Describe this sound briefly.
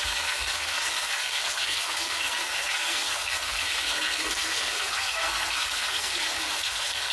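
A milky mixture simmering in a frying pan on an electric stove, a steady crackling hiss of small bubbles as it cooks down toward browning for a topping.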